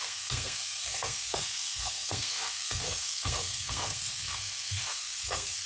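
Minced garlic sizzling in melted margarine in a nonstick frying pan, with a wooden spatula stirring and scraping across the pan about twice a second. The garlic is being sautéed until lightly browned to bring out its aroma.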